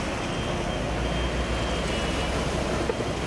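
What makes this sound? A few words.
car in floodwater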